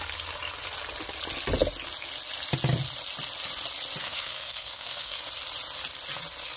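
Soy-and-vinegar sauce with sliced onions poured into a hot oiled non-stick pan, hitting the oil and sizzling steadily, with two dull knocks about one and a half and two and a half seconds in.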